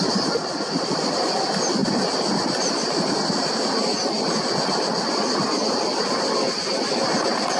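Steady low rumble of distant traffic with a continuous high-pitched buzz over it and a few faint bird chirps.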